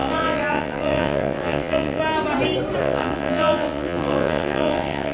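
Several people talking at once: chatter of voices in a room.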